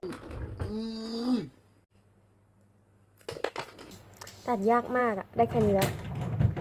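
A girl's voice: a drawn-out strained vocal sound about half a second in, then talk and squealed exclamations of effort as she struggles to cut a foam squishy toy with small scissors, with a few faint clicks between.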